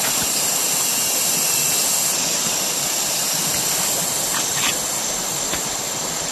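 Steady outdoor background hiss with a thin, high, unbroken tone above it and a few faint clicks.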